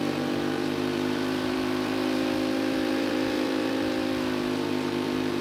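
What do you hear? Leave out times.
Turbocharged Predator 212 single-cylinder four-stroke engine running steadily under load on a water brake dyno.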